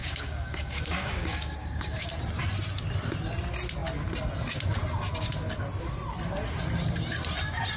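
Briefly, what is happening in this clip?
Bolo knife blade knocking and scraping on a split young coconut, a scattered series of sharp clicks, while a rooster crows in the background.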